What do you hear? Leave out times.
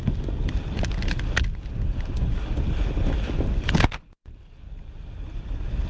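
Wind buffeting an action camera's microphone and water slapping and spraying against an inflatable towable tube being pulled fast over water: a steady low rumble broken by frequent sharp slaps.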